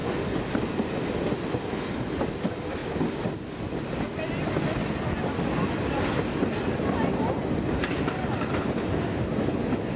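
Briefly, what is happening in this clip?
Passenger train in motion, heard from aboard a car: steady rumble and clatter of wheels on the rails.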